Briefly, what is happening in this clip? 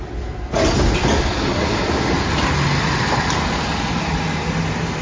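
Dubai Metro train noise: a low rumble.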